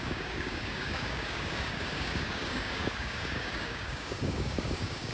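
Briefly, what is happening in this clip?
Wind buffeting the microphone.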